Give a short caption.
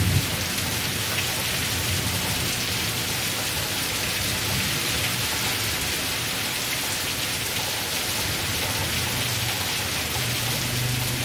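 A steady downpour of rain falling onto a grapevine's leaves.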